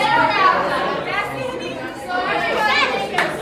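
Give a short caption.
Many guests' voices, teenagers and children, chattering and calling out at once in a large hall.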